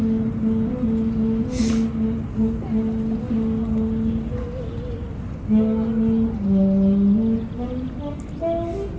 Leikkikenttä Brahe, Porvoonkatu, Helsinki, Suomi - playground saxophone
Saxophone player at the children´s playground.
Helsingfors, Finland, 21 June 2015